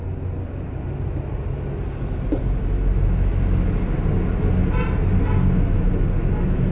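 Low engine rumble of a passing vehicle, swelling from about two and a half seconds in, with a short horn toot about four and a half seconds in.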